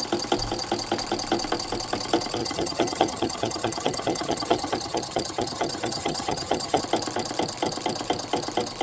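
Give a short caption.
A two-cylinder solenoid engine running: a rapid, even mechanical clatter of its solenoids pulling in turn and its cam-operated micro switches clicking. It grows gradually quieter.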